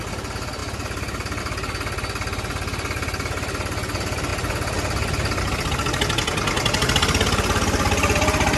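New Holland 3630 tractor's three-cylinder diesel engine running under way, heard from the driver's seat as a steady, fast low pulsing that grows somewhat louder in the second half.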